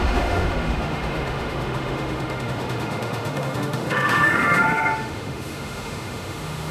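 City street traffic: a heavy low rumble of a passing vehicle at the start, then steady traffic noise. About halfway through comes a brief run of pitched tones stepping between notes.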